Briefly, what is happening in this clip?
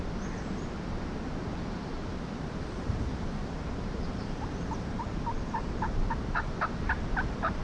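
Wild turkey calling.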